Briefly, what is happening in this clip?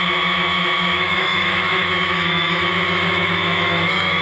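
DJI Phantom quadcopter's motors and propellers whining steadily, heard close up from the camera on the drone itself.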